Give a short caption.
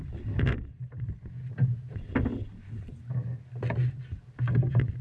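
Irregular knocks and thumps of rope and gear against a wooden boat's hull, with a few sharp cracks, as a thick rope is hauled hand over hand right beside them.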